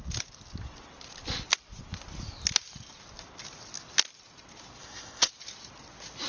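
Dry reeds and twigs snapping as they are broken by hand: about five sharp cracks a second or so apart, with rustling of dry grass and stems in between.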